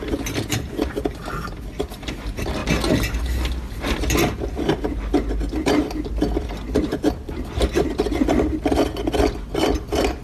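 A floor lamp's metal pipe being screwed tight by hand into its threaded fitting: irregular scraping and rubbing with many light metal clicks.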